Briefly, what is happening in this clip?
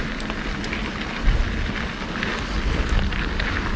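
Mountain bike tyres rolling over a dry, dusty dirt trail: a steady crackle of grit under the tyres with scattered small ticks and clicks.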